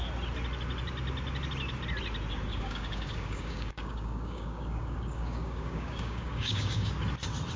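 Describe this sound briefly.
Birds calling over a steady low background noise, with a fine, fast trill running through it.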